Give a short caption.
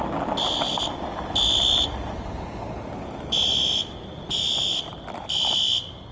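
Building fire alarm sounding the temporal-three evacuation pattern: three short, high-pitched beeps, a pause.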